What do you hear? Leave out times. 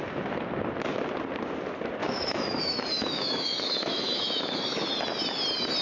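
Dense, continuous crackling and popping of many fireworks and firecrackers going off at once.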